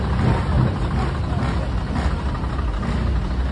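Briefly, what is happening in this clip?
Big diesel truck engines idling steadily, a constant low engine sound.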